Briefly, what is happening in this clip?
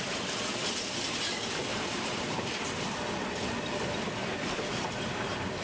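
Container freight train's flat wagons rolling past at steady speed, their wheels clattering along the track in a continuous, even noise.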